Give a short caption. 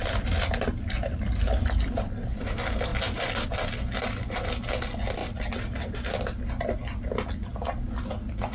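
A Jindo dog eating dry food from a stainless steel bowl: steady, irregular crunching and chewing with a quick run of small clicks.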